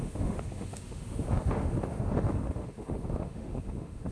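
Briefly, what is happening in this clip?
Outdoor street ambience: a steady hiss of traffic-like noise that starts abruptly.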